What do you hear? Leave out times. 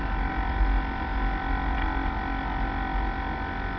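Low rumble of wind and water on the deck-mounted camera of a Soling 1 meter model sailboat under sail, coming and going in uneven gusts over a faint steady hum.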